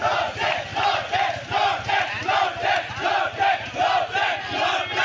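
A crowd of men chanting a slogan in unison, loud, a steady rhythm of about two to three shouts a second, in celebration of an election win.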